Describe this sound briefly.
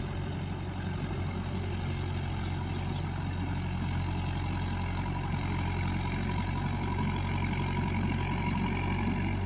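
Mahindra Yuvo 585 tractor's four-cylinder diesel engine running steadily under load while it drives a rear rotavator, puddling a flooded paddy field.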